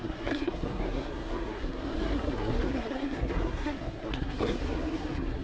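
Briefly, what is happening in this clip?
Mountain bike rolling along a dirt trail: a steady hum from the tyres and drivetrain over a low rumble, with scattered knocks and rattles as it goes over bumps.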